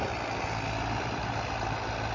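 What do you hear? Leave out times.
New Holland 3630 tractor's three-cylinder diesel engine running steadily under load, pulling a tine cultivator through dry soil.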